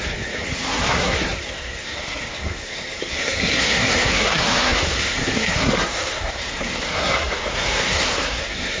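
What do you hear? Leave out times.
Ocean waves breaking and washing up a beach.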